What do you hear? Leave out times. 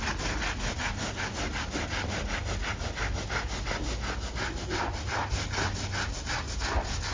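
Long-handled scrub broom scrubbing a wet, soapy rug in quick, steady back-and-forth strokes: a rhythmic wet rubbing and scraping over the pile.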